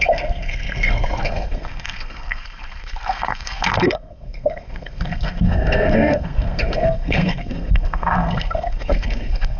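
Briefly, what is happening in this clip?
Water heard through a submerged action camera's waterproof housing: a muffled, uneven swishing and bubbling.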